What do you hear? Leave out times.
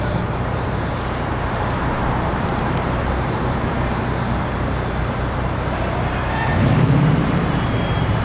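Steady low hum and rumble of outdoor traffic and machinery.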